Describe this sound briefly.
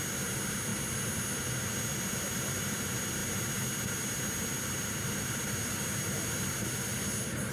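JetCat P180 model jet turbine running steadily on the ground: a constant rushing exhaust noise with a high, steady whine.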